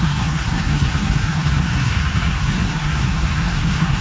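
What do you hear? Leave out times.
Steady low rumbling hum, like a machine running, with no breaks or changes.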